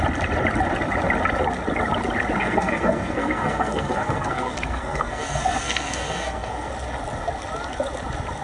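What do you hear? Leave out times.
Scuba regulator breathing heard underwater.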